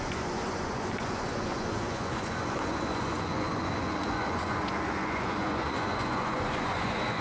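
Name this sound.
traffic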